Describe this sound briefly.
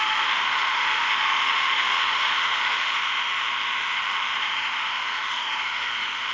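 Model train running along the track: its small electric motor and gears whine with a steady rattle of wheels on the rails, and the whine glides up and down in pitch in places.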